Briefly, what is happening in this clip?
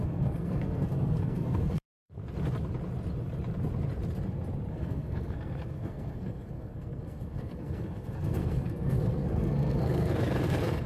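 Car driving on a rough dirt road, heard from inside the cabin: a steady low rumble of engine and tyres with scattered small rattles.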